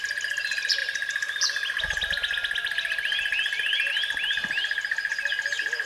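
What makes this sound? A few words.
birds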